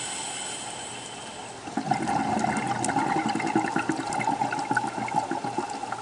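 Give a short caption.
A scuba diver breathing through a regulator underwater.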